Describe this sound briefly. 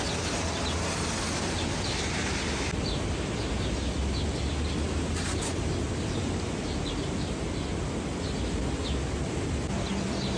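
Outdoor ambience: a steady wash of noise with small birds chirping briefly now and then.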